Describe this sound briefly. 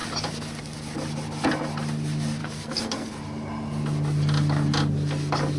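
A cloth shop rag, damp with carburetor cleaner, is rubbed and buffed in short scrubbing strokes over a cloudy plastic headlight lens, polishing the oxidized plastic smooth.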